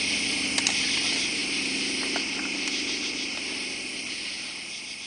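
Steady high chorus of night insects such as crickets, with a faint low drone beneath, fading out towards the end.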